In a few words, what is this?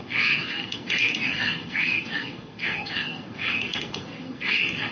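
bird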